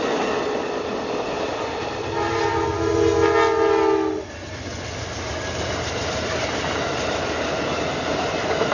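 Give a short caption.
Amtrak Silver Star passenger cars rolling past on the rails, a steady rumble with wheel clatter.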